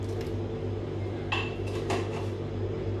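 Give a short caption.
Scattered light clicks and crinkles of a clear plastic fruit punnet as raspberries are picked out of it by hand, about eight short taps over a steady low hum.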